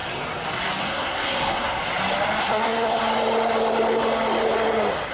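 Radio-controlled model hydrofoil boat's motor whining steadily as the boat speeds close past on its foils, with the hiss of its wake and spray; the whine grows louder, then cuts off suddenly about four and a half seconds in.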